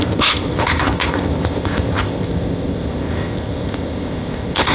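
Metal spoon stirring a thick cream-of-rice and protein mix in a ceramic bowl, clinking against the bowl: a few light clinks in the first second or so, a quieter stretch of stirring, then two sharper clinks close together near the end.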